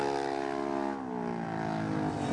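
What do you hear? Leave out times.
Side-by-side UTV engine revving as it spins doughnuts in mud.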